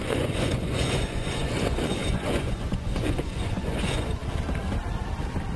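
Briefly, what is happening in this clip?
Wind buffeting the microphone as a steady low rumble, with water rushing along the hull of a sailboat heeled under sail.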